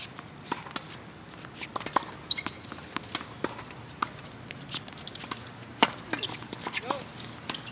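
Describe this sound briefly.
Tennis balls bouncing on a hard court and being struck by rackets: sharp, irregular pops throughout.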